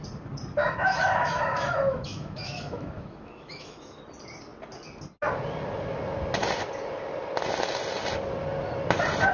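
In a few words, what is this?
rooster, arc welder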